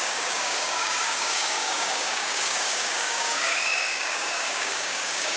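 Steady rushing and lapping of swimming-pool water running into the overflow gutter, an even hiss with no breaks.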